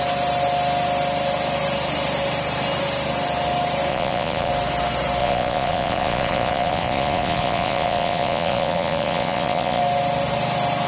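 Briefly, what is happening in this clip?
Polystyrene concrete block production line machinery running: a steady loud hiss with two steady whining tones that break off briefly now and then, and a few faint knocks.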